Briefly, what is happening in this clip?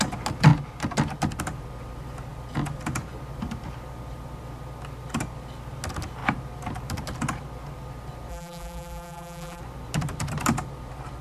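Typing on a computer keyboard: short runs of keystrokes broken by pauses, about seven bursts in all.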